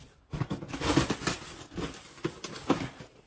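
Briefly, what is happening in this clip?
Cardboard box being handled and opened by hand.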